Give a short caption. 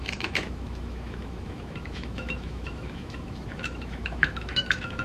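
Brief rustling of a paper tea-bag packet being handled.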